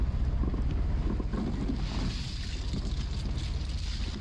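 Small fishing boat's engine running steadily, with a hiss of water that swells about two seconds in.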